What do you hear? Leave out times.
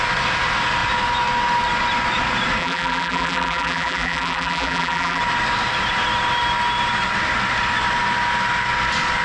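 HO scale model train running along the layout track.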